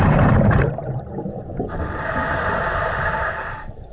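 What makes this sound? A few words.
scuba regulator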